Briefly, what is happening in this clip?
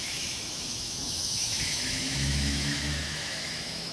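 Traffic passing on the street: a car drives by.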